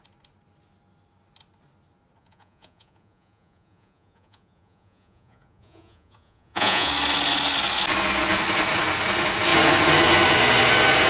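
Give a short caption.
Scattered clicks and knocks of parts being handled.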